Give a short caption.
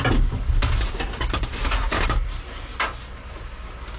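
Driver climbing out of a caged race car: knocks and clatter against the cabin.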